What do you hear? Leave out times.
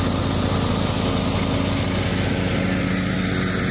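John Deere riding lawn tractor's engine running steadily while it mows grass, the tone shifting slowly as the tractor passes close by and moves off again.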